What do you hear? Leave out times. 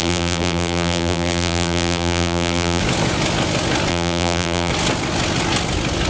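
Diesel locomotive engine running steadily, heard from a carriage of the train it is hauling, with a constant low drone and an even mechanical beat.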